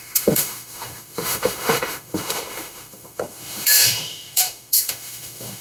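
Handling sounds as seasoned leaf mustard is packed into a plastic kimchi container: scattered light knocks and taps on the plastic and soft wet handling of the leaves. The sharpest knock comes about three and a half seconds in.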